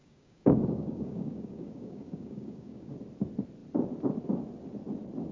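Anti-aircraft gunfire in a 1941 air-raid recording: a single heavy boom about half a second in that rumbles away slowly, then a quick cluster of sharper, duller reports between about three and five seconds in.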